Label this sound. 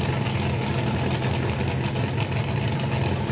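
car engine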